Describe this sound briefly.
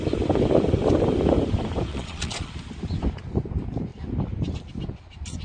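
Wind buffeting a phone's microphone held out of a moving car's open window, a gusty rumble that swells and eases, over the car's road noise.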